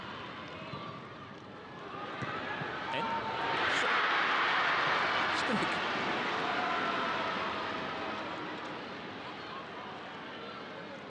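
Stadium crowd noise that swells to a loud roar about three and a half to four and a half seconds in, then slowly dies away.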